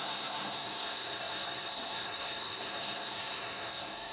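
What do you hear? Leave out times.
Hempel copy lathe running as it turns a wooden spindle.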